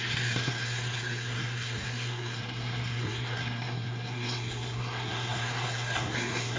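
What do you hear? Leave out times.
Motorized toy train's small motor and plastic gears running steadily with a fine clicking.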